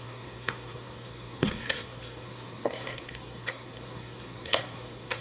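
Sparse light clicks and taps, about a dozen spread unevenly, from cardstock strips being handled and pressed onto a card and a tape runner being used on them.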